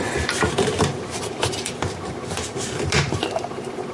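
Plastic screw cap being twisted off a bottle: scattered clicks and rubbing of hands on plastic, with one sharp click about three seconds in.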